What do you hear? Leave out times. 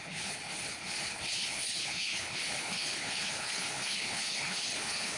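Taiwan Railway DT668, a DT650-class 2-8-2 steam locomotive, chuffing and hissing steam as it pulls away with its train, an even rhythm of exhaust beats growing louder as it draws near.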